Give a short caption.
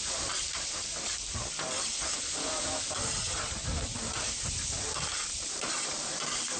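Seafood and sliced peppers sizzling in oil in a wide paella pan, with a metal spatula scraping and clinking against the pan many times as the food is stirred and turned.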